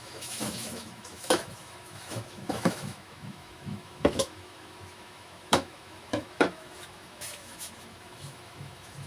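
Scattered clinks and knocks of kitchen utensils: a steel bowl, a metal pot and a knife handled on a wooden chopping board, with seven or eight separate sharp knocks.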